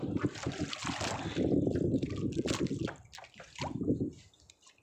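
Water sloshing and trickling with scattered knocks and handling noises in a small wooden boat, fading to near quiet about four seconds in.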